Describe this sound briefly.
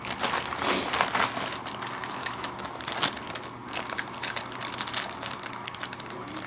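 Small clear plastic parts bags crinkling as they are handled and opened.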